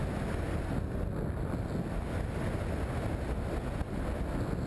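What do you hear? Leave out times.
Steady wind noise rushing over the camera's microphone during a parachute descent under an open canopy.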